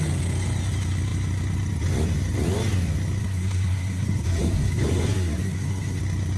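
Motorcycle engine running steadily near idle, its pitch rising and falling twice, about two and a half and four and a half seconds in.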